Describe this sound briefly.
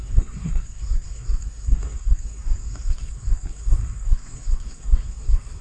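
Insects chirping in the grass.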